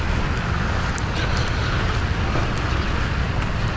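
Steady outdoor background noise with a low rumble and soft hiss.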